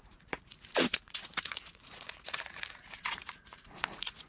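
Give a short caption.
Painter's tape being pulled, torn and pressed down, with plastic and paper crinkling under gloved hands as the open intake ports of a motorcycle engine are covered. Irregular crackling and sharp ticks, with no steady rhythm.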